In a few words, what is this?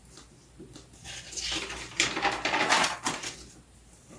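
notebook pages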